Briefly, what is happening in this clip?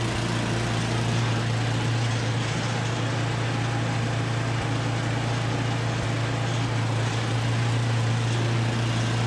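A Craftsman 29-inch two-stage snowblower's 9 hp Tecumseh Snow King single-cylinder engine running steadily at an even level, without surging, now that its carburetor's clogged pilot jet has been cleared.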